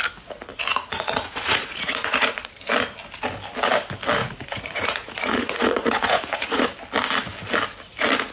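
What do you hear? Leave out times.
Hard ice cubes being bitten and chewed, close to a clip-on microphone: a dense, irregular run of sharp cracks and crunches.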